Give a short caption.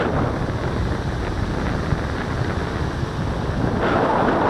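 Strong onshore wind buffeting the microphone in gusts, over the steady wash of surf breaking on the beach.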